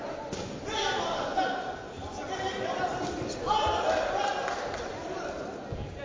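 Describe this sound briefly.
Men's voices shouting in a large hall, coaches and spectators calling out during a boxing exchange, with a few sharp thuds of gloves landing and feet on the ring canvas.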